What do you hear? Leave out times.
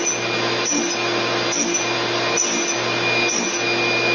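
Radial arm saw with a thin fret-slotting blade running with a steady high whine while it cuts fret slots into a glued-on fretboard. The cuts come as a quick, even series of repeated strokes, pause briefly.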